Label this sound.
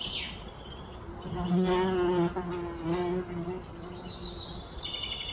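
insect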